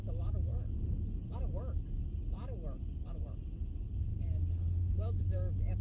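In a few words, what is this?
truck cab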